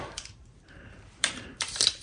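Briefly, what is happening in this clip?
Plastic makeup tubes and eyeliner pens clicking and clattering against each other and a plastic drawer divider as they are picked up and lifted out, in several short bursts of rattling.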